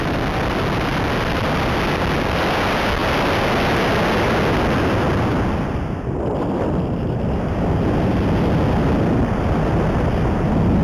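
Airflow rushing over a radio-control model glider in flight, picked up by its onboard camera's microphone as steady wind noise with no motor heard. It eases briefly about halfway through and then builds to its loudest near the end.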